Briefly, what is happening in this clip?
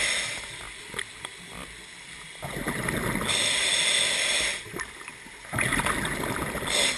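A scuba diver breathing through a regulator underwater.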